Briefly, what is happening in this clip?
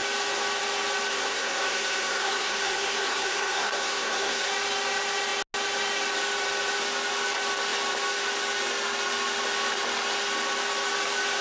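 A steady drone made of several fixed tones, like a small motor or fan running.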